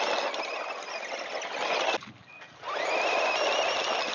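Electric motor of a small RC monster truck whining as it pulls a rock-loaded trailer over gravel, over a hiss of tyres on loose gravel. About halfway through the sound drops away briefly, then the whine sweeps up in pitch as the truck speeds up again.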